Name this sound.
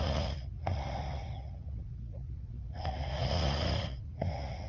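snoring person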